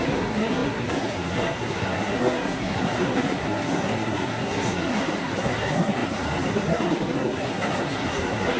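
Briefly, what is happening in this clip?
KiHa 220 diesel railcar running steadily, heard from inside: engine drone and the clickety-clack of the wheels over the rail joints.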